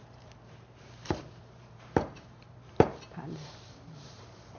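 Chinese cleaver chopping cilantro on a wooden cutting board: three separate sharp chops, about a second apart.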